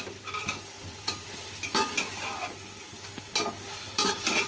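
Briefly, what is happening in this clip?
A metal slotted spoon scraping and knocking against an aluminium pot as beef masala is stirred and fried in mustard oil, over a steady frying sizzle. This is the bhuna stage, with curd and pickle cooking down into the meat.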